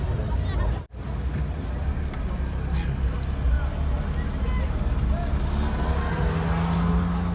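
Low, steady engine and road rumble of a car heard from inside its cabin while it drives slowly in traffic, cutting out for an instant about a second in. A steady low hum comes in near the end.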